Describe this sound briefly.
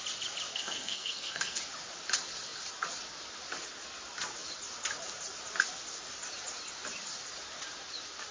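Birds calling faintly.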